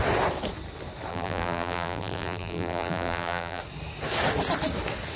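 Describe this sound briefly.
Rustling and crinkling of a white pad being spread out and handled right against the microphone, in several bursts.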